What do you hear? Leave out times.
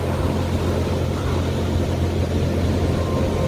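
Heavy ocean surf breaking and washing up a sandy beach: a steady, loud, low rushing rumble with no distinct separate crashes.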